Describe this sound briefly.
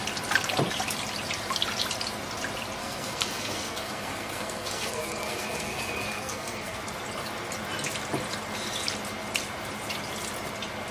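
Water running steadily from a tap into a sink.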